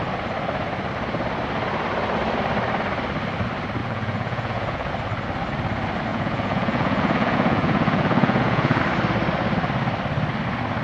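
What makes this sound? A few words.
tiltrotor aircraft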